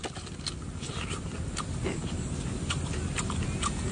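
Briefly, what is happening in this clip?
Chewing and biting into cooked frog: irregular wet, crunchy clicks from the mouth and fingers.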